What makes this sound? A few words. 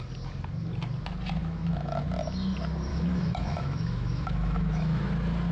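cat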